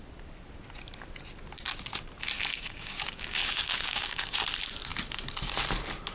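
Small clear plastic parts bag crinkling and rustling as hands handle it and pick out small screws, in a run of scratchy crackles from about a second in to near the end.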